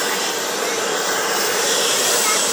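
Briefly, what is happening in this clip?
Steady rushing hiss of model turbine jet engines running, with a thin high whine over it.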